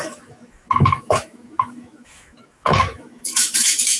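Kitchen utensils clattering against mixing bowls and cookie sheets as cookie dough is scooped: a few sharp knocks with a dull thud, then a quick run of clicks near the end.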